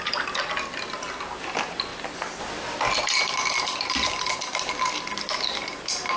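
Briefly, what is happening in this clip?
Tomato-clam juice poured from a plastic bottle into a tall glass over ice, with the ice cubes clicking and crackling as the glass fills.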